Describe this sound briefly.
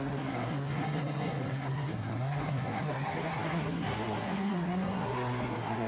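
Bone Shaker monster truck's engine running loud at high revs as the truck drives and turns. The note holds mostly steady.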